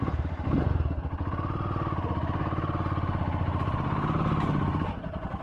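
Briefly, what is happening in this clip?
Royal Enfield Himalayan's single-cylinder engine running as the motorcycle is ridden up a trailer ramp.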